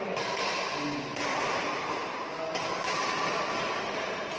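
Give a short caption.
Badminton rally in a reverberant hall.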